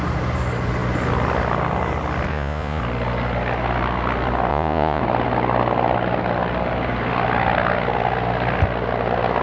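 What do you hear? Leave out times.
Firefighting helicopter flying with a water bucket slung beneath it, its rotor and engines making a steady low drone.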